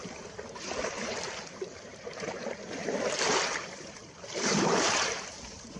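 Small lake waves lapping and splashing against rocks right at the microphone, in irregular washes every second or two, the loudest about five seconds in.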